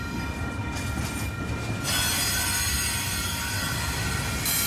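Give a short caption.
Double-stack intermodal train rolling past close by: a steady low rumble of wheels on rail.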